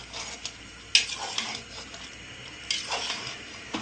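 Metal ladle stirring mutton, onions and spices in an aluminium pressure cooker, with four sharp scrapes against the pot over a faint sizzle from the hot pan.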